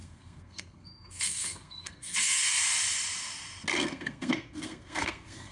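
Pressure cooker letting out leftover steam as its lid is unlocked: a short hiss, then a longer, louder hiss that fades away. It is followed by several metallic clanks and knocks as the lid is worked loose and lifted out.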